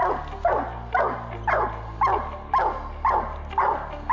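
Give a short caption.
Coonhound barking treed at the base of a tree.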